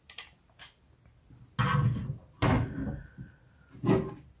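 Computer expansion cards being handled and set down on a wooden tabletop: a couple of light clicks, then several knocks and scrapes, the loudest about two and a half seconds in.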